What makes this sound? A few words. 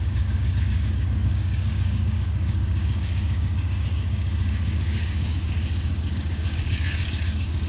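train horn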